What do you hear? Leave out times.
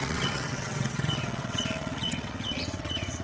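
A motor engine running steadily in the background.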